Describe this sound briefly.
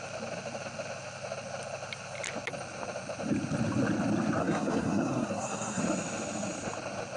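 Underwater sound.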